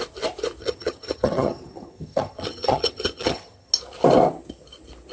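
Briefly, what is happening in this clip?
Dried malagueta chillies and olives rattling and clicking against the inside of a glass jar as it is shaken and turned.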